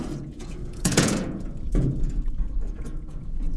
sows reared outdoors on an industrial scale in bare sandy soil continually, audibly chewing on stones which they drop and play with in their empty metal troughs; abnormal behaviour expressing frustration with nothing to forage, a way of managing stress and coping with a poor diet.